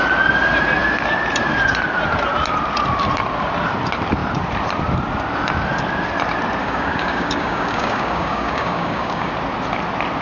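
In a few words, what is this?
siren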